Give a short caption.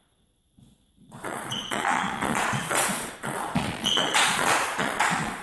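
Table tennis rally.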